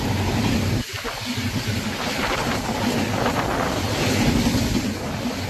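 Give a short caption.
Passenger train passing at speed close by: a steady rush of wheels on the rails and coach noise.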